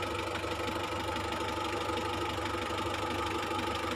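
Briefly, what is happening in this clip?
Car heater/AC blower motor running with a steady hum after a blown 15-amp fuse was replaced; it is working again but moves no air.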